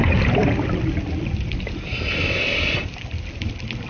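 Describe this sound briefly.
Scuba regulator breathing underwater: a short hissing inhale.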